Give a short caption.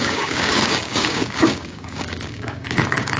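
Thin black plastic bag crinkling and rustling as it is cut open with a craft knife and pulled back by hand, with irregular sharp crackles.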